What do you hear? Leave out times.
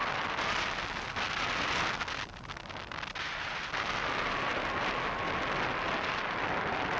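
Airflow buffeting the microphone of a wing-mounted camera on a hang glider in flight: a loud, uneven rush of wind.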